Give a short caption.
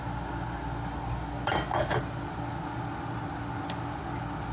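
Sharp clicks and knocks as a blender jar and its lid are handled.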